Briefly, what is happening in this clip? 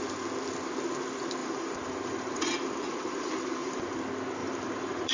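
Oil sizzling steadily as breaded potato balls deep-fry in a steel pan.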